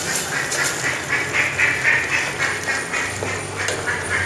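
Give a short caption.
A wooden spoon stirs and scrapes tomatoes frying in a steel pot, with a raspy sizzle that comes and goes with the strokes and a few sharp knocks of the spoon against the pot.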